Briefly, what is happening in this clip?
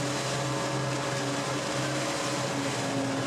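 Terex Fuchs MHL 250E material handler at work, a steady machine drone carrying several tones.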